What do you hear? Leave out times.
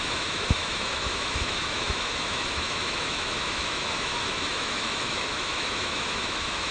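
Rushing forest stream cascading over rocks, a steady white-water hiss.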